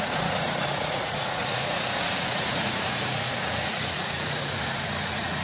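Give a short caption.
A small engine running steadily, with a constant hiss over it and no change in level.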